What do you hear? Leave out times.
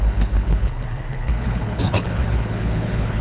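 Crane truck's engine running steadily as it lowers a suspended load.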